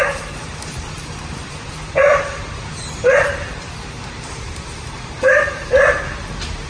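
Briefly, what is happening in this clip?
A dog barking.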